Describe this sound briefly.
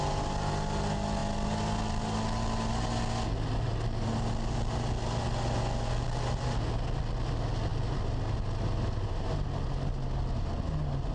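Turbocharged 5.0 V8 of a 1995 Mustang GT heard from inside the cabin.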